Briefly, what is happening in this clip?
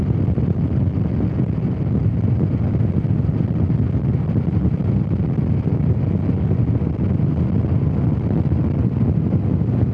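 Honda CRF250 Rally's single-cylinder four-stroke engine running at a steady cruise, mixed with wind rushing over the microphone, with no change in speed or pitch.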